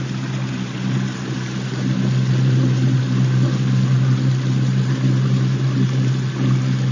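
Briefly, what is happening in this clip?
A boat's outboard motor running at a steady cruising speed, a constant low drone over water rushing past the hull.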